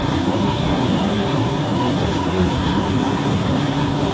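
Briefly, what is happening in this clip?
Harrison M500 engine lathe's motor running with a steady hum while the spindle stands still, held by the spindle brake.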